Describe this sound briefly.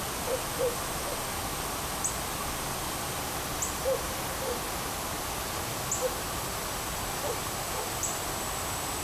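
Woodland ambience: faint, low hoots from a distant bird, in short groups of two or three, over a steady hiss.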